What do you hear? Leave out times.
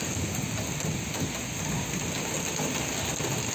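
Steady rain falling, with many drops tapping, while gusts of wind blow through the trees.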